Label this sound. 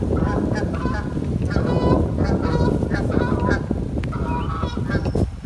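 goose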